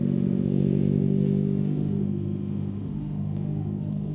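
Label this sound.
engine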